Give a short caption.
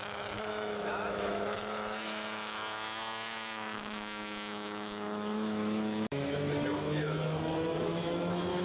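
Historic front-engined sports-racing cars at full throttle.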